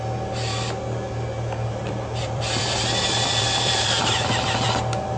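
Hand screwdriver driving a screw into a plastic blower motor housing: two short scrapes, then a longer grinding, faintly squealing scrape that stops abruptly about five seconds in. A steady low hum runs underneath.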